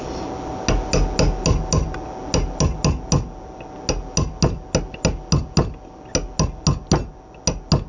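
Small hammer tapping a steel pin punch to drive a roll pin into a Springfield Armory XD-S 9mm pistol slide. Light metallic taps, about four a second, in runs, with a short pause midway, starting about half a second in.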